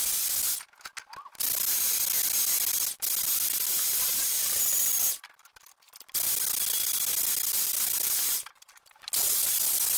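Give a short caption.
A wire wheel spun by a handheld corded electric drill scrubs a freshly cast Nordic Gold (copper-zinc-aluminium-tin) bar, making a loud steady hissing scratch.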